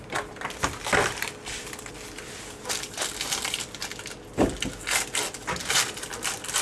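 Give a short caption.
Foil trading-card pack wrapper crinkling and tearing as it is opened by hand, in many sharp irregular crackles.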